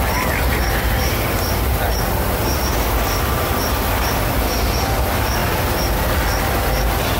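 Forest ambience: an insect chirping, a short high note repeated evenly about two to three times a second, over a steady low rumble.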